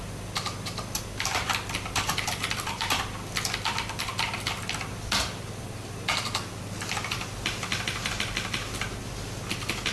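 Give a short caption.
Typing on a computer keyboard in irregular runs of keystrokes.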